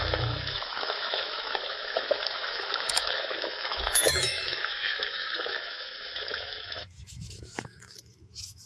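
Fish pieces frying in hot oil in a blackened pan over a wood fire: a steady sizzle with small crackles, which cuts off abruptly about seven seconds in. A short bell-like chime sounds about four seconds in. After the sizzle stops, faint small scrapes and ticks come from a knife peeling an onion.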